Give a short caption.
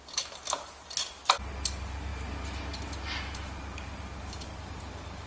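A wrench working a 10mm nut off an intake-pipe stud on a moped's cylinder: scattered light metallic clicks.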